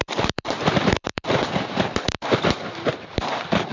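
Volley of shotgun fire from several goose hunters shooting at passing Canada geese: a rapid string of overlapping shots over the first two and a half seconds, then a few single shots spaced out toward the end.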